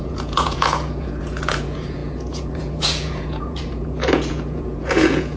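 Chewing of a bite of freeze-dried ice cream: a series of short, irregular crunches, several seconds apart at times.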